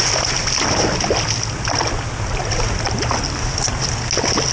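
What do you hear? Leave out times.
Hooked trout splashing at the water's surface while being played on a fly rod.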